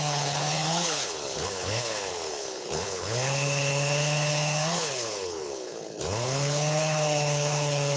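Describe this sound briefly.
Stihl MS 170 two-stroke chainsaw cutting through a fallen balsam fir trunk.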